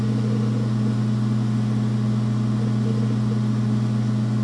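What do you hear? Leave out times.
A few sharp clicks.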